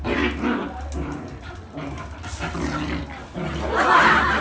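A dog and a puppy play-fighting, with repeated rough growls and a louder outburst of growling near the end.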